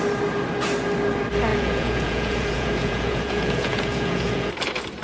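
A red plastic-and-metal Target shopping cart rattling and clattering as it is pushed along a store floor, its wheels rumbling: the loudest cart ever. The rattle turns sharper and clickier near the end.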